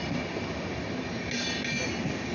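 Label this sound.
train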